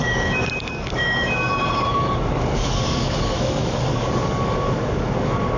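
Keikyu New 1000 series commuter train at a station: a chime of short beeping tones and the doors shutting with a cluster of knocks, then the steady hum of the car interior with faint tones and a falling whine as the train's Toyo IGBT-VVVF inverter starts it moving.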